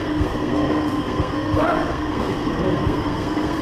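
A steady machine hum of indoor room noise. A man says one short word about two seconds in.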